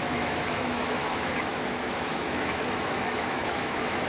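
Steady whir and hiss of industrial machinery running, with a faint low hum underneath and no change in level.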